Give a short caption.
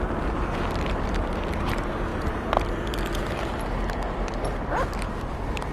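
Steady city background noise of distant traffic.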